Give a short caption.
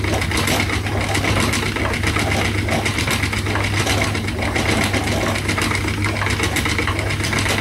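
Spinning wheel running steadily while plying silk and merino yarn: a whirring mechanical sound with rapid clicking over a low hum.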